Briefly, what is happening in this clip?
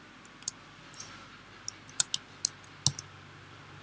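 Typing on a computer keyboard, with a few clicks: about a dozen short, sharp clicks spaced irregularly, with quiet between.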